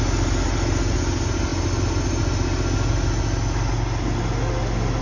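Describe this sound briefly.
Kenworth W900L semi-tractor's heavy diesel engine running steadily at a low, even pitch.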